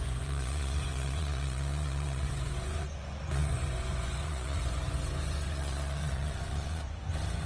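Tractor's diesel engine running hard while the tractor spins in a wheelie on its rear wheels. The engine note drops briefly three times and climbs back up in pitch after each drop.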